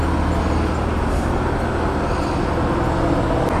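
An engine running steadily at idle, an even low drone that cuts off abruptly near the end.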